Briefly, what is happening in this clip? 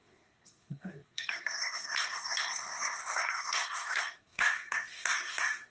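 A metal spoon stirring and scraping a thick white slime mixture in a plastic bowl, in stretches of scraping with sharp clicks of the spoon against the bowl.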